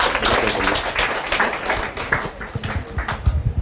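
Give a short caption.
Small audience applauding.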